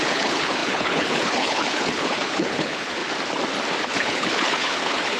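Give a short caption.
Runoff water streaming down a rocky trail, a steady rushing.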